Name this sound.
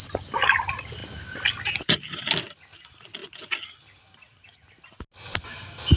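hands mixing meat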